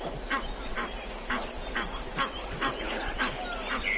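Repeated short animal calls, evenly spaced at about two to three a second, with a few bird chirps near the end.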